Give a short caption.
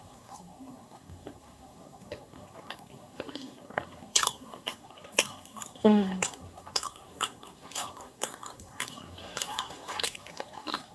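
A person chewing and biting soft chestnut bread with the mouth, making a run of sharp, irregular wet mouth clicks and smacks.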